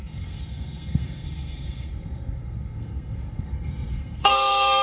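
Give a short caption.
Lone diesel locomotive approaching and blowing its horn.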